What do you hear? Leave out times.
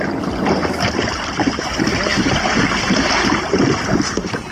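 Water lapping and slapping irregularly against the hull of a Hobie Adventure Island sailing trimaran under way, with wind on the microphone.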